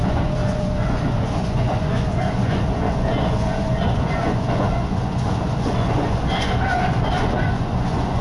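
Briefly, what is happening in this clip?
Running noise heard from inside a carriage of a Minobu Line electric train under way.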